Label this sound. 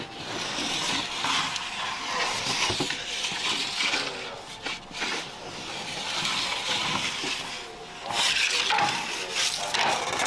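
baker's peel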